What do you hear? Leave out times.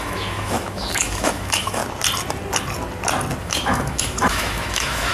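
Close-miked mouth sounds of a person chewing a hand-fed mouthful of rice and small-fish curry: wet smacking and many short crunchy clicks.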